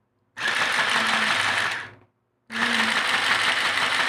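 Opened mini sewing machine's small electric motor and plastic drive gears running in two short bursts, switched on about half a second in, stopped, and started again near the middle. The drive gear is loose against the motor gear, which the owner says is why it makes this noise.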